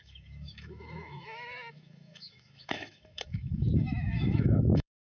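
Young Kota goat bleating twice with a wavering, quavering call: once about half a second in, and again about three and a half seconds in under a loud low rumble. A sharp click comes between the calls, and the sound cuts off just before the end.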